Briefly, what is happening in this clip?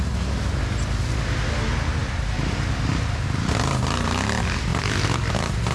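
ATV engines running and revving unevenly as the quads pick their way up a rocky creek bed, with scattered knocks and scrapes throughout.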